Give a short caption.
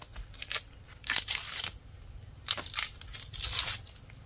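Leaves being torn and stripped by hand from a long, thin green stalk: a run of short, irregular tearing rustles with pauses between.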